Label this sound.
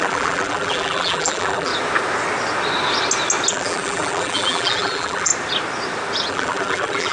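bird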